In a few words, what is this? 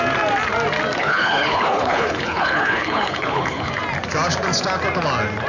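crowd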